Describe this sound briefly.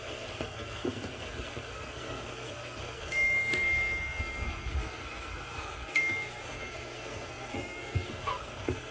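Water running weakly from an Electrolux Turbo Economia 6 kg washer's inlet valve into the fabric-softener dispenser, slowed by a flow reducer inside the valve.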